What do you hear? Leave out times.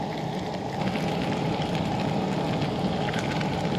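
Potatoes and eggs sizzling in a cast-iron skillet on a camp stove, a steady hiss with a metal spatula scraping and clicking against the pan.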